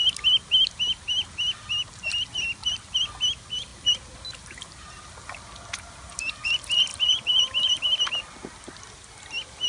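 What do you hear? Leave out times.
Ducklings peeping.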